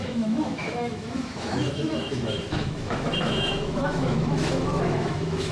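Indistinct voices of people talking, over a low steady rumble that grows stronger in the second half.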